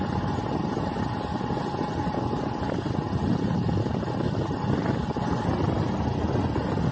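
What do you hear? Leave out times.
Motorcycle riding along, its engine running steadily under wind noise on the microphone.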